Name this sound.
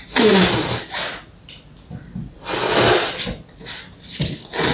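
slurping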